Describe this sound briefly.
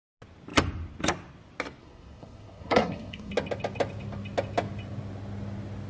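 Several sharp wooden clicks and knocks from the pipe organ's console fittings.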